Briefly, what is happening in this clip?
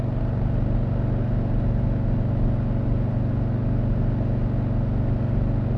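Stock 2020 Harley-Davidson Low Rider S, its Milwaukee-Eight 114 V-twin running at a steady cruise through the stock exhaust.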